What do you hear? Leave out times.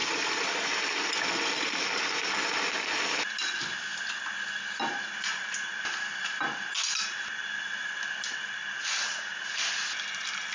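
Food sizzling steadily in the pans on a gas stove, with sharp clicks and clinks of kitchen scissors and tongs as pork belly and toppings are laid on a pot of rice.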